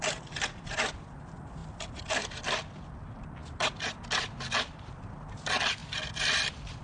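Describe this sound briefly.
Dozens of short, irregular scraping strokes over a low steady hum.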